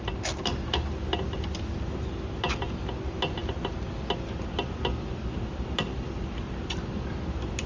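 Irregular clicks and taps as camera-rig clamps and fittings are handled and worked onto a carbon-fibre rig pole, about a dozen sharp ones unevenly spaced, over a low steady rumble.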